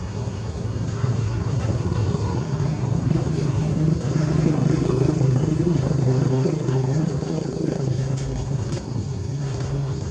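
A motor vehicle's engine running, growing louder toward the middle and fading again as it passes. A few light ticks near the end.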